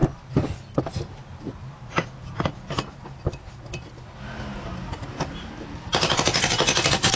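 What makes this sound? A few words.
hammer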